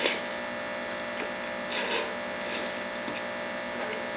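A person slurping spicy instant noodles off a fork and eating: three short slurps, at the start, about two seconds in, and shortly after, over a steady electrical hum.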